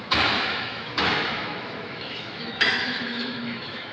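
Three air gun shots from competitors on a match range, each a sharp crack that trails off in the room's echo; the first two come under a second apart, the third about a second and a half later.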